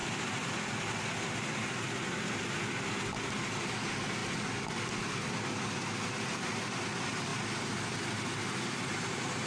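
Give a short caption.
Belt-driven rice mill running steadily, a loud even machine noise as it hulls and polishes palay into rice.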